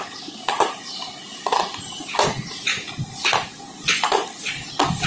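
Marbles clicking and knocking on a plastic Brainvita (marble peg solitaire) board as they are jumped and set down: a series of sharp, irregularly spaced clicks, about eight in all.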